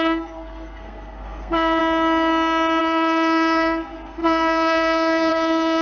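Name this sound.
train horn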